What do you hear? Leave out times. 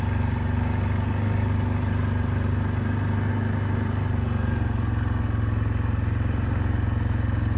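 Four-wheeler (ATV) engine running steadily as the machine is ridden, with small shifts in engine pitch along the way.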